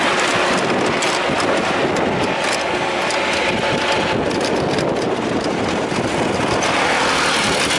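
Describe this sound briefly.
Steady engine and road noise from riding on an engine-driven rickshaw in traffic.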